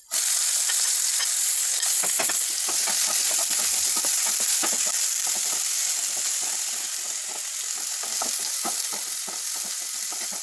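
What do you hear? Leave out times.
Chopped onion sizzling in hot oil in a nonstick pan, stirred with a wooden spatula that clicks and scrapes against the pan.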